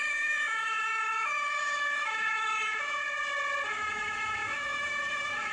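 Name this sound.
siren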